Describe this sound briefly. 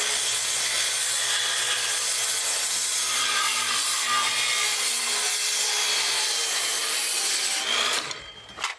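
Woodworking: wood being worked by hand with irregular rubbing and knocking strokes.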